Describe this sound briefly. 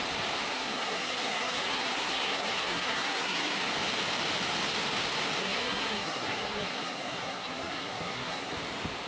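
Sea surf washing on a beach.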